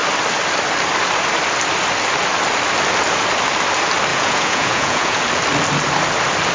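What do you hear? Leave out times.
Steady rain falling on leaves and surfaces.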